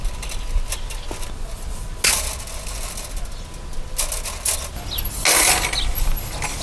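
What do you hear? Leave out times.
Wire cutters snipping lengths of thin galvanized steel wire, with a few sharp snaps and light metallic ticking and rattling of the cut wire pieces.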